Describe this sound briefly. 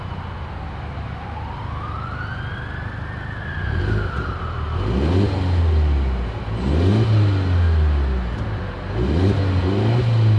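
Exhaust of a 2023 Mercedes-Benz GLE 350's 2.0-litre turbocharged four-cylinder, heard at its rear dual exhaust outlets.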